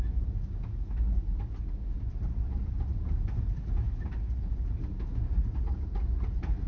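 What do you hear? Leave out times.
Train in motion: a steady, heavy low rumble with frequent scattered clicks and rattles from the wheels and carriage.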